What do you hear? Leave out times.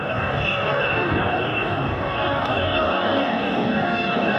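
FedEx three-engine wide-body jet passing low overhead.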